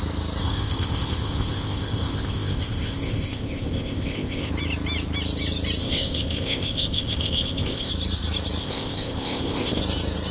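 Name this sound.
bird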